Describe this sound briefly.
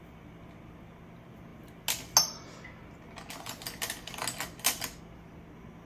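Light clicks and taps from makeup products and tools being handled on a table.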